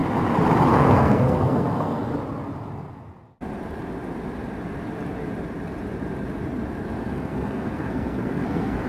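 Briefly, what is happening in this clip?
Electric trams rolling on street track, with wheels rumbling on the rails and a thin steady high whine; the sound swells loud as a tram passes close.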